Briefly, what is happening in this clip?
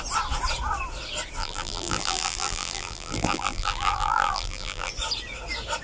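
Ducks and ducklings calling: many quick, short, high calls, a few lower calls, and wings flapping.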